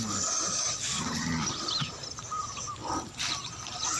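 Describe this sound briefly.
Cow mooing.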